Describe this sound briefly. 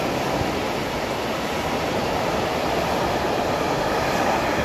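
Long intermodal freight train of container and tank-container wagons passing close by.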